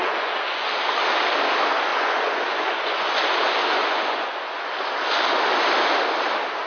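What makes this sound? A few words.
lake waves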